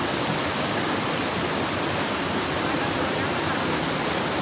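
River water rushing over rocks in a small rapid: a steady, even rush of water.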